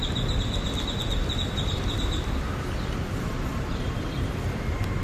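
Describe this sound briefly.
Steady low rumble of wind on the microphone and tyre noise as a bicycle rolls over asphalt.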